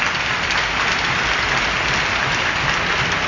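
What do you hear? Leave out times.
Arena crowd applauding steadily, a dense even patter of many hands clapping.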